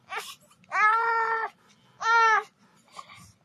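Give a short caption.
Newborn baby crying in four wails.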